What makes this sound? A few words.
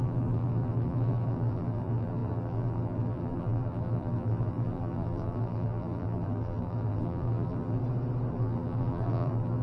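truck engine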